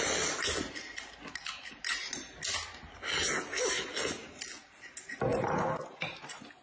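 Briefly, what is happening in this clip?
People eating at a table: chewing and biting corn on the cob.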